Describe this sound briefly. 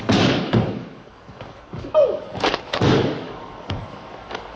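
Bodies landing on training mats as aikido partners throw each other and take breakfalls.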